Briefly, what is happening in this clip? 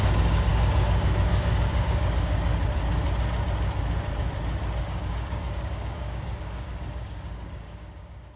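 1964 MGB's 1.8-litre B-series four-cylinder engine with twin SU carburettors idling steadily, heard at the open engine bay.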